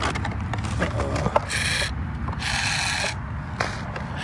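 Small electric hobby-grade RC truck's motor and gears whining in a few short high-pitched bursts of throttle as it drives over snow and grass, with small clicks and knocks in between.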